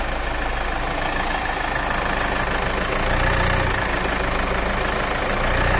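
Land Rover diesel engine idling steadily, running after a repair to its engine control module, which had not been sending current to the injectors.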